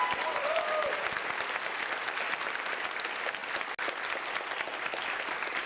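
Audience applauding, with a brief break about three and a half seconds in, and dying down near the end.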